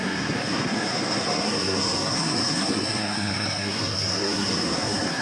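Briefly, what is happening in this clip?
Diesel multiple unit's engines running.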